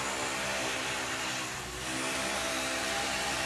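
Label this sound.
whooshing noise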